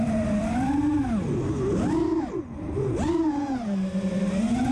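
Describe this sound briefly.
FPV racing quadcopter's motors whining, the pitch rising and falling over and over with the throttle.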